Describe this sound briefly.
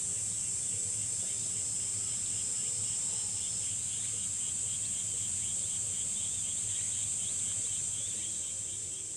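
Evening chorus of insects, crickets among them.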